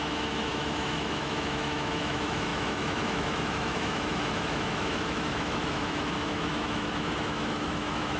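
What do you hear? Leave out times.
Steady hum of idle machine-shop machinery: an even hiss carrying several steady tones, with no cutting or impacts.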